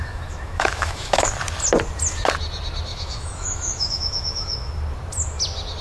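Small birds chirping in woodland, with short high descending calls and, midway, a quick trill of repeated high notes. About half a second in, four sharp crunching footsteps on a gravel track, about half a second apart.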